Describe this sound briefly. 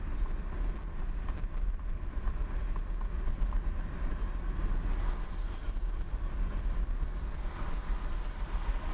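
Road and engine noise heard inside a moving car's cabin: a steady low rumble.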